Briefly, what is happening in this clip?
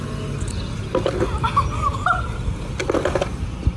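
Skateboard clacking on a concrete driveway during a trick attempt: one sharp clack.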